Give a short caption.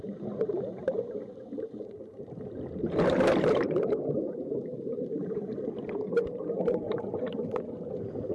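Scuba diver's regulator breathing heard underwater.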